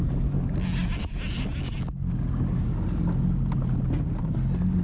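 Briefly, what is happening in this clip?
Jet ski engine idling with a steady low hum.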